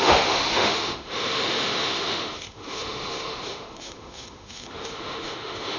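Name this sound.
safety razor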